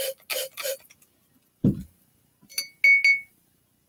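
A paintbrush knocked against the rim of a cut-glass water jar: three quick ringing clinks of glass, the last two loud, after a few soft short strokes in the first second.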